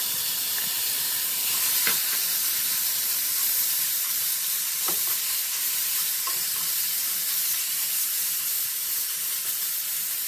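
Raw ground beef sizzling steadily in a skillet over medium-high heat while a wooden spoon breaks it up, with a few taps of the spoon against the pan.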